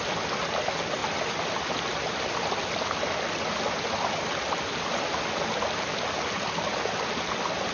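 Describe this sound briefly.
Mountain creek flowing, a steady rushing of water.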